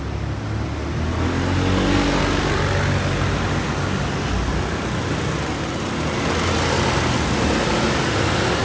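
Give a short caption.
City street traffic: several motor vehicles pass one after another, their engine and tyre noise swelling and fading.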